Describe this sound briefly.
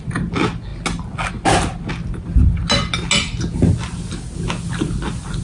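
Close chewing of a mouthful of spaghetti and toasted garlic bread: irregular crisp crunches and wet mouth sounds, with a few louder crunches scattered through.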